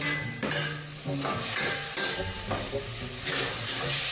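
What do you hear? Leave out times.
A long metal spoon scraping and knocking against a stainless steel pot in repeated, irregular strokes as tomatoes, garlic and onion are stirred, with the sizzle of the sauté underneath.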